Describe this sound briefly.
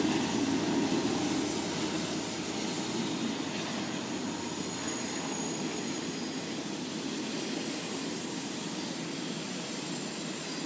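Canadian Pacific double-stack container freight train passing.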